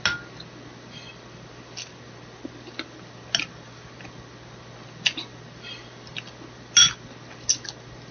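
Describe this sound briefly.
Eating sounds: a plastic fork clicking against a plate.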